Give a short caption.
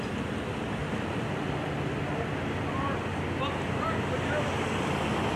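1954 Canadian Car-Brill T48A electric trolley bus driving slowly past, a steady low hum with road noise.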